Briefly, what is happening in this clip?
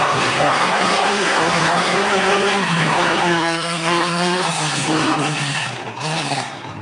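Small hatchback race car's engine revving up and down as it takes a cone slalom, the pitch rising and falling with the throttle.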